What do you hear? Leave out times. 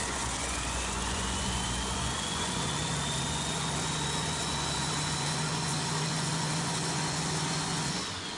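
1998 International DT466E inline-six turbo diesel running on a test stand: steady idle.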